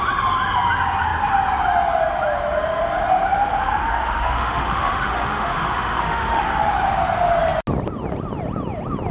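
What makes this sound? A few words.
siren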